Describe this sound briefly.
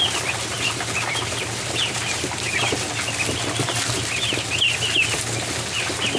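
A group of ducklings peeping continuously, many short high chirps overlapping, with scattered soft taps and clicks among them.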